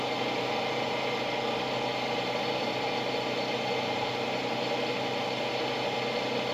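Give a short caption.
A motor running steadily: a constant mechanical hum with several fixed tones that does not change.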